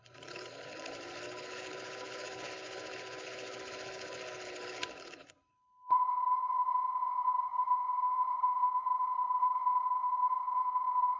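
Film projector running with a steady rattling whir for about five seconds, then cutting off. After a brief gap a loud, steady 1 kHz line-up test tone of the kind that goes with TV colour bars comes on and holds.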